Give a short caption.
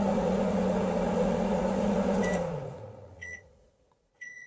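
Microwave oven running with a steady hum while it heats.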